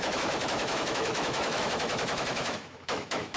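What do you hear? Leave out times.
Rapid automatic gunfire.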